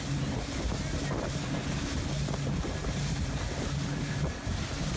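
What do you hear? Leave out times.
Motor boat under way at speed, its engine a steady low drone, with wind buffeting the microphone and water rushing against the hull.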